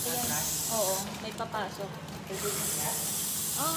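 A steady hiss with brief, faint snatches of voices over it. The hiss thins out for about a second in the middle.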